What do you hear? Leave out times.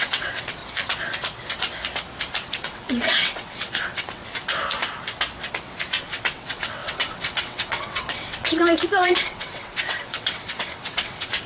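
Quick, even footfalls of sneakers landing on an exercise mat over concrete during fast jogging in place with heels kicked up to the butt, broken by a few short voiced sounds.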